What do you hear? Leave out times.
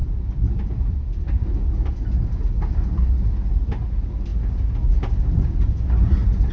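Train in motion: a steady, heavy low rumble with frequent scattered clicks and rattles from the wheels and carriage.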